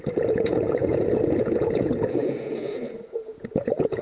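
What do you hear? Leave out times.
Scuba diver breathing through a regulator, heard underwater through a camera housing.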